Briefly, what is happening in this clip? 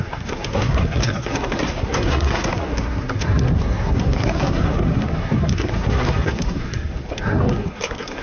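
Giant Reign mountain bike descending a rough dirt trail at race speed: wind buffeting the microphone, tyres rumbling over dirt, and many sharp rattles and knocks from the bike as it hits bumps.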